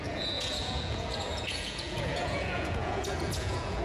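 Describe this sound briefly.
Indoor basketball gym ambience: a basketball bouncing on the hardwood court and voices echoing around a large hall, with a few short high-pitched squeaks.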